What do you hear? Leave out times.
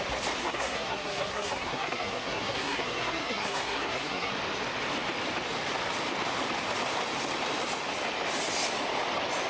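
Freight wagons (container flats, grain hoppers and tank wagons) rolling past at speed: a steady rumble of steel wheels with sharp clicks over the rail joints.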